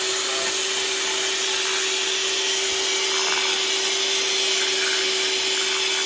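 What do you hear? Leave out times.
Electric whisk running steadily in Yorkshire pudding batter. Its motor gives one constant hum under a loud, even whirr.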